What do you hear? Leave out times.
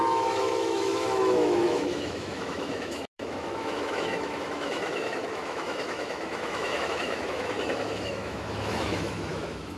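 Amtrak Pacific Surfliner passenger train sounding two long horn blasts as it approaches.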